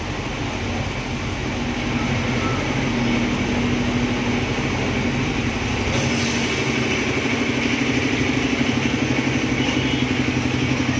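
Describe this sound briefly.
Steady rumble of road traffic.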